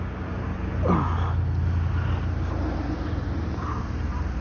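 Kayak's electric trolling motor humming steadily as it holds the boat in place on GPS spot lock, with a brief falling whine about a second in.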